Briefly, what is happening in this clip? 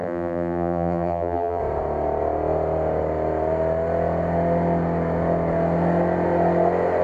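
Lada Niva 4x4's engine running hard at high revs as it pushes through deep mud and water.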